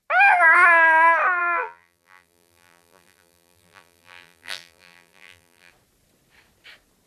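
Young infant crying: one long wailing cry of about a second and a half, then the crying stops. After it come only faint short clicks and smacks from the baby's mouth on the pacifier.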